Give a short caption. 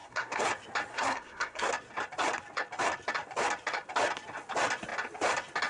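Hand-turned chaff cutter chopping green fodder.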